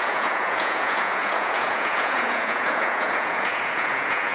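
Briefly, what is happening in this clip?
A table tennis ball bouncing a few times with a clear ping.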